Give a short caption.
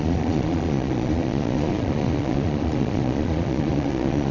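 Airbus A320 cabin noise during descent, heard from inside the passenger cabin: a steady, even rumble of engines and rushing air, heaviest in the low range.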